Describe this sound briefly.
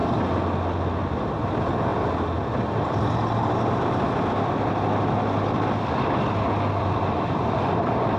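Kawasaki motorcycle riding through town, its engine hum shifting up and down with throttle and gear changes under a steady wash of wind and road noise.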